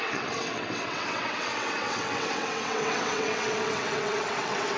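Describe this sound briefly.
Rolls-Royce Tay turbofans of a twin rear-engined Fokker jetliner at approach power, passing overhead on final approach with gear down.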